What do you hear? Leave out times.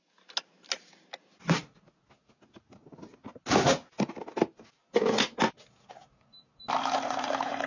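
Scattered handling sounds of household items: short plastic clicks and knocks from a clear plastic jewelry box and its lid being opened and handled, and crinkling plastic food packets set into a wire basket.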